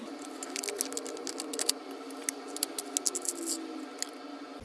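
Foil lid being peeled back from a plastic two-compartment yogurt cup, and the cup being gripped and bent. It makes a run of sharp crackles and clicks that stops about a second before the end.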